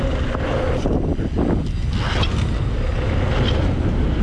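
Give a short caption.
Wind rushing over the camera microphone as a mountain bike rides fast down a dirt trail, its tyres rolling and the bike rattling.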